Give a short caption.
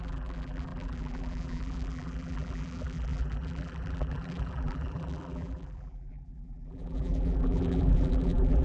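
A 4WD vehicle's engine running steadily.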